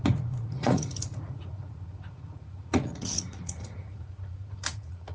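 Metal clicks and clinks as water-pump pliers grip a turbocharger cartridge while its compressor-wheel nut is tightened: about five short, sharp clicks spread out, over a low steady hum.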